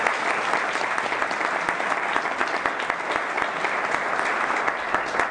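Audience applauding: dense, steady clapping that dies away at the end.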